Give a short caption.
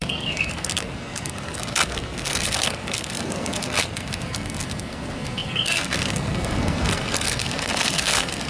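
Clear plastic noodle packaging crinkling and crackling in the hands, with scattered short clicks and knocks, over a steady low rumble of surf.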